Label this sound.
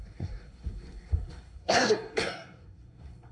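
cough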